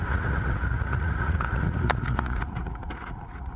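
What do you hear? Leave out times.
Wind buffeting a GoPro camera carried aloft on a kite line: a loud, continuous low rumble with frequent sharp clicks and knocks as the camera swings on the line.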